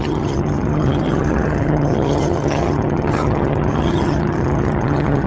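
A spinning reel being wound in during a lure retrieve, with a few faint ticks, over a steady outdoor background rush.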